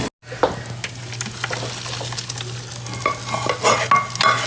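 Hot toffee being poured from a saucepan onto a parchment-lined metal sheet pan, with soft scraping and sticky stirring sounds. From about the middle on come sharp clinks and taps of cookware, several a second apart, over a faint steady hum.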